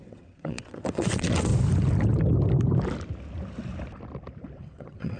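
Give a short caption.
Sea water sloshing and splashing around a camera held at the water's surface, with heavy low rumbling of water and wind on the microphone.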